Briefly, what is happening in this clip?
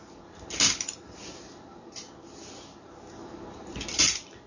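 Zip tie gun snapping off plastic zip tie tails.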